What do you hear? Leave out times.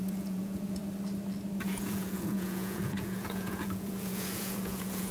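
Handling sounds from fitting an LED strip light under a kitchen cabinet.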